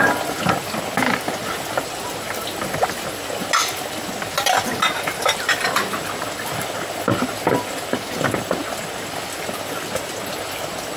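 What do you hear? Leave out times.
Dishes being washed by hand in a plastic basin: water splashing and pouring, with scattered sharp knocks of ceramic bowls and plastic dishes against each other and the basin.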